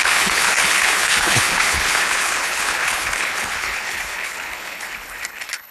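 A congregation applauding at the end of a skit: dense clapping that gradually fades out and is gone shortly before the end.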